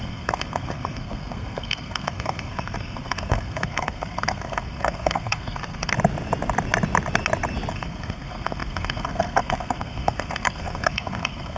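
Scattered light ticks and taps at an uneven pace, several a second, over a faint steady outdoor background.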